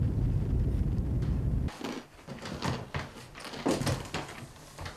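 Low, steady road rumble inside a moving car's cabin, cut off abruptly about two seconds in. After it, a quiet room with a few soft knocks and rustles, the sharpest near the four-second mark.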